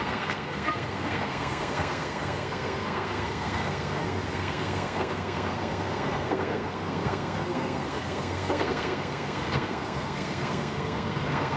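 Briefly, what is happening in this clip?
Caterpillar demolition excavators running steadily while a high-reach demolition arm breaks into a concrete apartment block, with frequent clattering and crunching of concrete and metal debris.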